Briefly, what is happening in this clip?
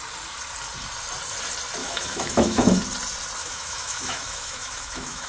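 Kitchen cookware clatter: a steel pot, frying pan, bowl and spoon knock and scrape, with several sharp clanks.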